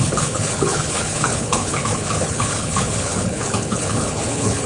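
Water splashing and trickling in many small, irregular splashes, over a low steady rumble.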